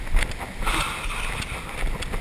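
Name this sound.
footsteps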